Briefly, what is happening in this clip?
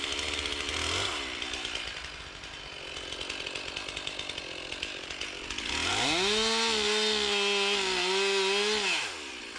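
Chainsaw cutting wood: it sits at idle between cuts and revs up repeatedly. There are a few short blips.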